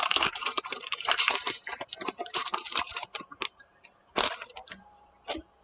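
Foil booster-pack wrapper crinkling and trading cards being handled, a quick run of crackles and clicks that thins out about four seconds in, with two last crackles after it.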